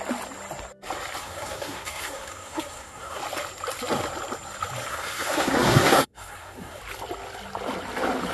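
Water splashing and churning as a person swims and then wades through a shallow stream, in repeated surges. The loudest surge builds and then cuts off abruptly about two-thirds of the way through, and more splashing follows.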